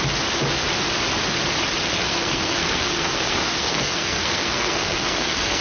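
Loud, steady static-like hiss spread evenly from low to high pitch, with a faint steady hum underneath.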